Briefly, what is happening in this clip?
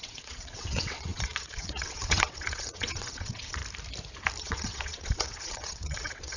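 Bicycle tyres rolling over a gravel path: a continuous crunching, dense with small clicks and rattles, over an uneven low rumble.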